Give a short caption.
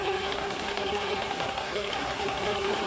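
An engine running steadily, with a constant even hum that does not change in pitch or level.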